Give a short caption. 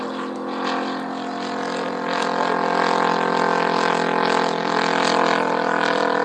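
Valach 120i-4T 120 cc inline-twin four-stroke petrol engine on straight pipes, driving a three-blade propeller on a large radio-controlled Hawker Typhoon in flight.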